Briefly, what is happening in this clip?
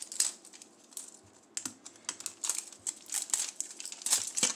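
The plastic outer wrapping of a Mini Brands capsule ball crinkling in irregular bursts as fingers pick at it and peel it off.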